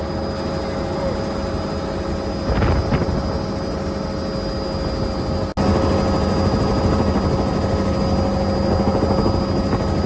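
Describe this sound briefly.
Helicopter in flight, heard from inside the cabin with the doors off: a steady rotor and engine noise carrying a constant high whine.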